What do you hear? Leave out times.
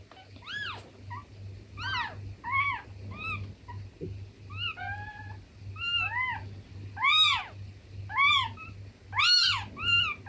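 A litter of two-day-old kittens mewing.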